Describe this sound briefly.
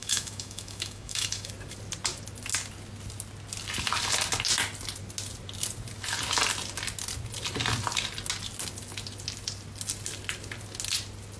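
Hands squeezing and crumbling soaked, mushy bar soap: irregular short, wet crackling and tearing sounds.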